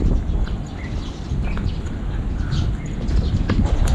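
Footsteps on stone paving, with a low rumble of wind on the microphone.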